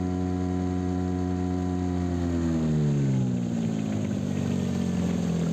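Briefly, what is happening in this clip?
Small boat motor running at a steady speed.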